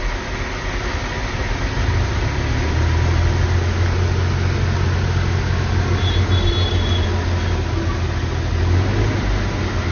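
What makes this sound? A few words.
vehicle engine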